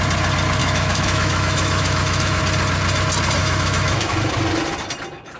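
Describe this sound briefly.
Case backhoe's diesel engine idling steadily, left running to warm up.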